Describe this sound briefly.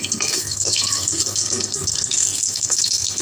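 Bay leaves sizzling and crackling in hot oil in an aluminium wok.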